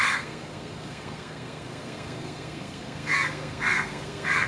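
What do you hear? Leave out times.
A bird cawing.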